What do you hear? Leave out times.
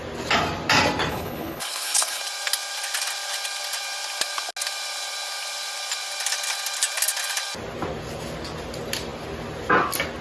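Steel fabrication sounds in changing short takes.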